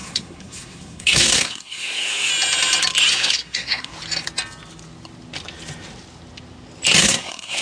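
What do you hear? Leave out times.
Milwaukee M18 Fuel half-inch cordless impact wrench removing two 21 mm brake caliper bracket bolts. Each starts with a short, loud burst of hammering as the bolt breaks loose.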